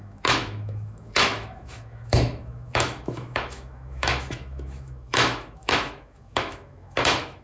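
Metal bench scraper chopping down through soft baklava dough and striking the worktop: a steady series of sharp taps, roughly two a second, as the dough is divided into twelve pieces.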